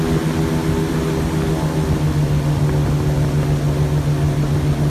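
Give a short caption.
Airboat's engine and air propeller running loud and steady at speed.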